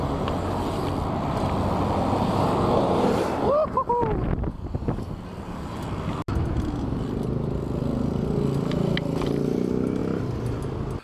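Street traffic running close alongside a moving bicycle, with wind rushing over the microphone. A short pitched sound that rises and falls comes about three and a half seconds in, a vehicle engine hums through the second half, and the noise drops away just before the end.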